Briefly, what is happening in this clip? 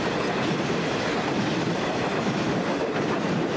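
Loaded grain train of hopper wagons rolling past at steady speed, the wheels clicking over the rail joints in a steady clickety-clack.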